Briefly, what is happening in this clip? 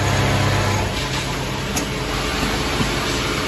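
Automatic sleeping-bag sewing machine running, its gantry sewing head stitching with rapid needle strokes over a steady motor hum.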